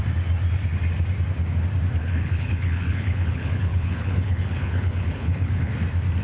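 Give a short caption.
Double-stack container train rolling past, its cars and wheels rumbling steadily.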